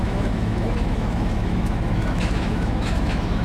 Rue de la République, Saint-Denis, France - Outside McDonalds, R. De la Republique
This recording is one of a series of recording, mapping the changing soundscape around St Denis (Recorded with the on-board microphones of a Tascam DR-40).
25 May 2019, 10:15